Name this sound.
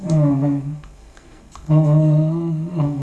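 humming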